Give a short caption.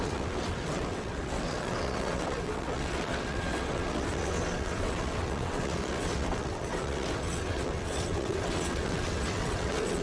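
Freight train of boxcars rolling past: a steady rumble of steel wheels on the rails with clickety-clack over the rail joints, and a faint high wheel squeal now and then.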